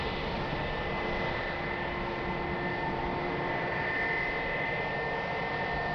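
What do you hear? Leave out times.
Eurowings Airbus A319's two IAE V2524-A5 turbofans at taxi power as the airliner rolls past: a steady jet whine with several held high tones.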